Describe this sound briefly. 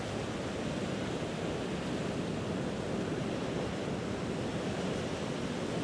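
Ocean surf sound bed: a steady, even wash of waves, with no distinct breaks or crashes standing out.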